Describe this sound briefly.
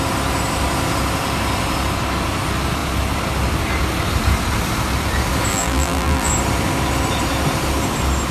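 Peterbilt Heil front-loader garbage truck's engine running steadily amid traffic.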